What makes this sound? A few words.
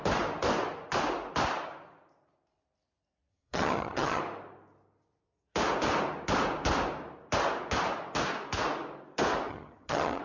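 gunshot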